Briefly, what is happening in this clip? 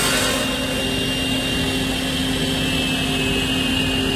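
Sliding-table saw running, its blade cutting through a thick solid-wood slab.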